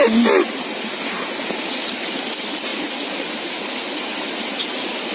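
Rushing water from a stream or falls: a steady, unbroken rush.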